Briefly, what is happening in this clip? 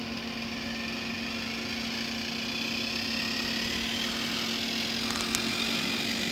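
Steady engine-like running noise from a model railway, with a low steady hum, slowly growing louder.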